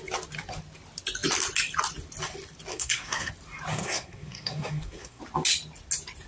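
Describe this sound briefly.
A person chewing and biting into food held close to the microphone, with many short, irregular mouth clicks.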